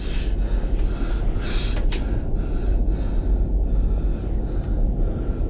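A man's heavy, gasping breaths, short and irregular, over a steady low rumble.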